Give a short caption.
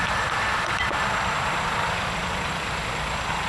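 Large fire of burning freight-train wagons: a steady rushing noise with scattered sharp cracks and pops, and faint voices in the background.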